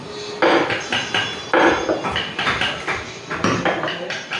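Hand carving chisels being struck with mallets and tapped into wood by several carvers at once: irregular sharp knocks with a slight metallic ring, several a second, the loudest a little over half a second in and just under two seconds in.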